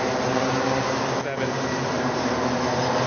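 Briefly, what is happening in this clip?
A pack of Rotax Micro Max cadet karts with 125cc two-stroke engines racing by, many engine notes overlapping and wavering as the drivers work the throttle.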